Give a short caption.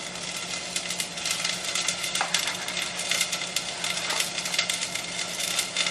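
Dry rice grains pouring from a plastic jar: a continuous dense pattering of tiny grain clicks.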